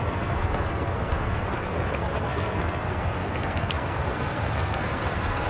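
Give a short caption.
Shallow, rocky mountain stream running: a steady wash of flowing water.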